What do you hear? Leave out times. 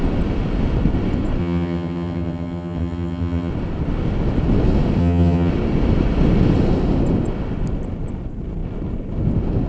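Wind buffeting the microphone of a camera carried through the air on a tandem paraglider in flight.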